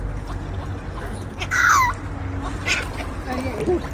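Waterbirds calling around a feeding spot, with one loud call that falls in pitch about two seconds in and a few shorter calls near the end.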